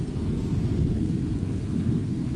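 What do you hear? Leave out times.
Thunderstorm.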